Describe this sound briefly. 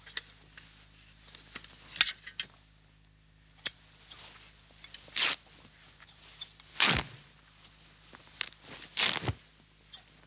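Scissors cutting up clothes, with cloth pulled and rustled between cuts.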